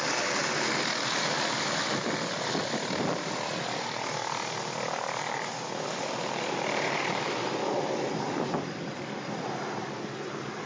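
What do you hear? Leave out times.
Hughes/MD 369E helicopter's Allison 250 turboshaft and rotor running at flight power as it lifts off and flies away. The sound is steady.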